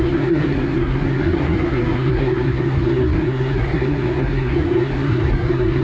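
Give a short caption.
Airliner cabin noise while taxiing after landing: a steady hum of the jet engines at idle and the cabin air, with one clear held tone over it and no sudden events.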